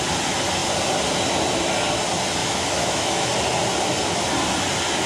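Rowenta canister vacuum cleaner running, a loud, steady, even noise.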